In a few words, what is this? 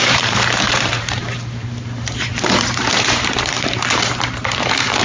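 wrapping paper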